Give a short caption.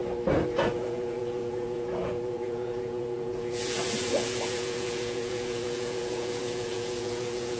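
Kitchen work sounds: scattered light knocks and clatters of utensils and cookware.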